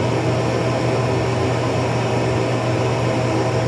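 Steady background hum with an even hiss, unchanging throughout: room tone with no distinct sounds.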